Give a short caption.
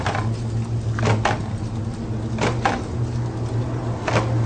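Bicycle rear wheel and drivetrain ticking.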